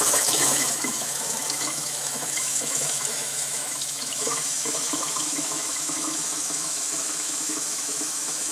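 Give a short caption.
Kitchen tap running into a steel sink while dishes are washed, with occasional clinks of a pot and knife.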